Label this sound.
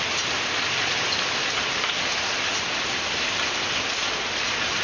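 rain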